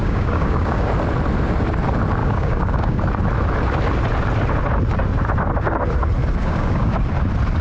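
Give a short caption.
Wind buffeting the microphone of a camera on a moving mountain bike.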